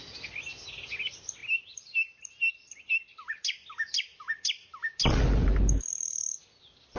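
Birds chirping in a quick run of short, repeated high chirps and dipping whistles. About five seconds in, a loud rush of noise lasting under a second cuts in, and a shorter one comes near the end.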